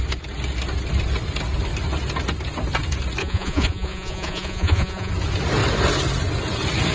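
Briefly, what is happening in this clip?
Hail pelting the roof and windshield of a moving vehicle: a dense clatter of small impacts over the low rumble of engine and road.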